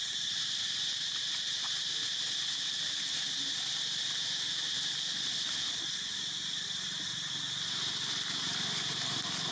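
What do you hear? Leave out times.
Forest insects droning steadily at a high pitch.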